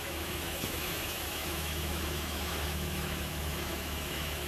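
Compressed-air paint spray gun hissing steadily as paint is sprayed, over a steady low machine hum.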